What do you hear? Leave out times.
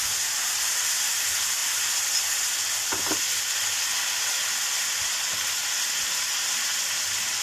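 Marinated chicken pieces sizzling in hot ghee and butter in a pan, with a steel spoon knocking and scraping against the pan now and then as they are stirred.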